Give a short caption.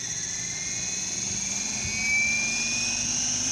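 Thunder Tiger Raptor G4 E720 electric RC helicopter, driven by a Scorpion brushless motor, spooling up.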